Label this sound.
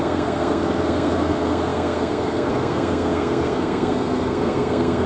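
boat engine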